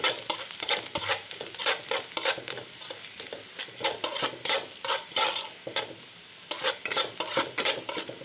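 Finely chopped garlic and ginger sizzling in hot oil in a kadhai, with a steel spoon stirring and scraping against the pan in quick repeated strokes, a few a second.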